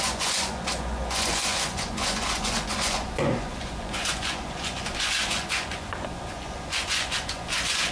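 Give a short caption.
Plastic speedcube layers turning fast by hand: rapid clacking in bursts separated by short pauses while a big cube is being speedsolved.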